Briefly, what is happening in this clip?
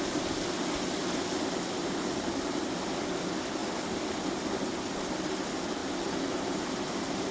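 WashTec SoftCare 2 Pro car wash brushes spinning against the car with water spraying.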